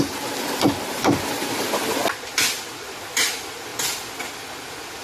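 A blade chopping into a green bamboo stem: sharp, separate knocks about every half second to second, the first three loudest and the later ones fainter.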